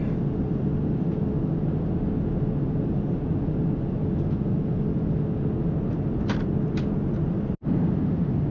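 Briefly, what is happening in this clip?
Steady cabin noise of a jet airliner in flight: engine and airflow noise heard from a passenger seat, with a low hum.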